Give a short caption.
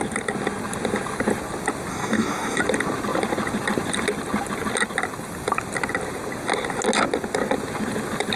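Underwater sound picked up by a submerged camera: a steady muffled rush of water with many irregular sharp clicks and crackles scattered through it.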